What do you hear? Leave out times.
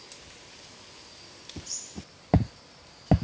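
Wooden stakes being knocked into packed earth.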